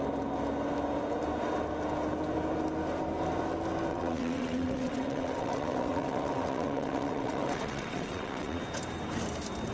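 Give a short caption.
Nissan Skyline R33 GTR's twin-turbo straight-six heard from inside the cabin under hard track driving.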